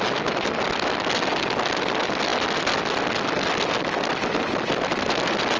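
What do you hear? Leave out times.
Moving passenger train heard from an open carriage window: wind rushing and buffeting the microphone over the steady rumble of the wheels on the track.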